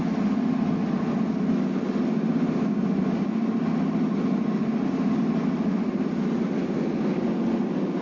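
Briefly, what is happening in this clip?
Steady machine hum running without a break, strongest low down, with no rise or fall.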